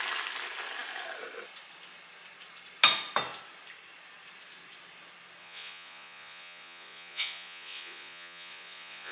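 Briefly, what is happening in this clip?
Beaten eggs with chopped green onion frying in oil in a pan, sizzling.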